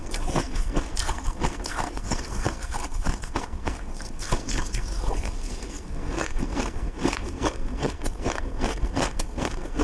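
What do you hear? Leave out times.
Close-miked crunching of crumbly purple frozen ice as it is bitten and chewed: a dense, continuous run of crisp cracks and crackles.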